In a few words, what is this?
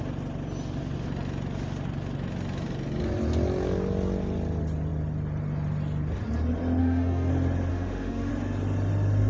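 bus engine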